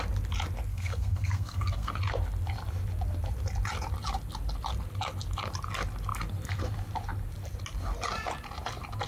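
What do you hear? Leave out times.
A dog crunching and chewing raw carrot, a quick irregular run of crisp crunches.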